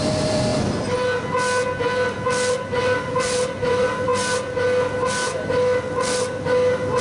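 CNC machining centre milling grey cast iron with a 42 mm screw-in milling cutter: a steady spindle whine that drops slightly in pitch about half a second in, then a hissing cutting burst about once a second.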